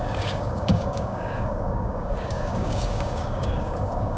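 A few light clicks and a knock from hand work on the rear seat in the car's footwell, the sharpest at the start and about a second in, over a steady background hum.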